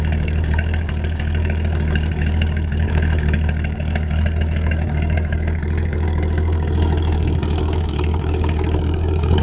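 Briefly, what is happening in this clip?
M29 Weasel's Studebaker six-cylinder flathead engine running steadily at idle.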